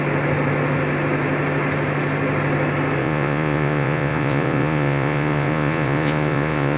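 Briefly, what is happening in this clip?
Case IH Maxxum 130 tractor engine running at a steady speed, heard from inside the cab as an even, unbroken drone.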